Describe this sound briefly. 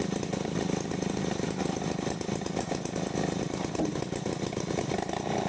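Large two-stroke chainsaw ripping lengthwise through a log to mill planks, running at high revs under load for long steady stretches.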